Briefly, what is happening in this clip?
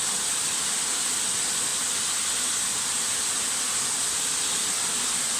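Small waterfall pouring over rock ledges: a steady, unbroken rush of falling water.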